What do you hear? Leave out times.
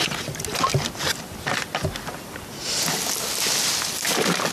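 Shallow muddy water sloshing and splashing as someone wades and works with his hands in it.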